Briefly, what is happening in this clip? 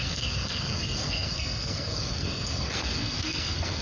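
Forest ambience.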